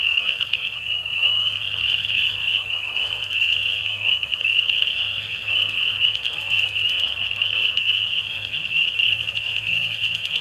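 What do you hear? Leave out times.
A dense chorus of spring peepers: many high peeps, each rising slightly in pitch, overlapping into one continuous shrill ring.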